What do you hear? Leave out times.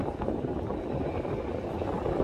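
Wind buffeting a smartphone microphone from the upper deck of a moving double-decker heritage tram, a steady fluttering rumble with the tram's running noise underneath.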